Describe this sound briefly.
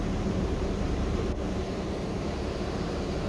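Cabin noise inside a Gillig trolley-replica 35-foot hybrid bus.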